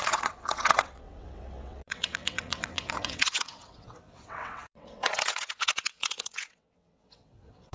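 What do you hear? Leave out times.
Car tyres rolling over and crushing plastic toys and other small objects, one after another: a string of loud crunching and cracking bursts with quieter gaps between them.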